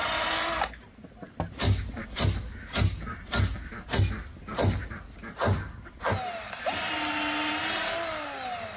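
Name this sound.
power drill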